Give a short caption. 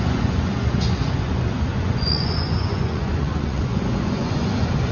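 Steady road traffic noise beneath an elevated expressway, a low rumble of passing vehicles.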